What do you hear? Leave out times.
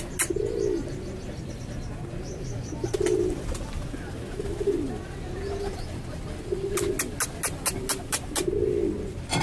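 Domestic pigeons cooing, a string of short low coos.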